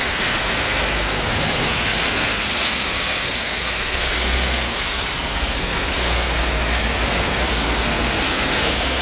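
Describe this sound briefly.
Muddy floodwater in a swollen river channel rushing past a bridge, a steady loud wash of turbulent water with a low rumble underneath.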